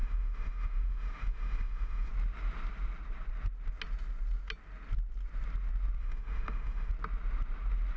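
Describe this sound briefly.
Helmet-camera audio of a downhill mountain bike rolling fast down a dirt track: a steady rumble of wind on the microphone and tyre noise on the dirt, broken by scattered sharp clicks and knocks as the bike goes over bumps.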